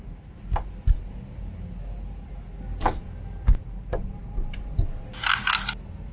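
Objects being handled: scattered short knocks and clicks, the loudest about three and a half seconds in, then a brief cluster of scraping rustles about five and a half seconds in.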